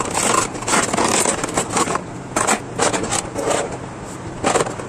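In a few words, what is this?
plastic packaging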